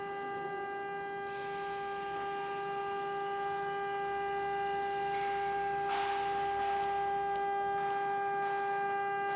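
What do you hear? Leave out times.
A loud, steady droning tone held at one unchanging pitch throughout, with a buzzy edge and a few faint scrapes and taps over it.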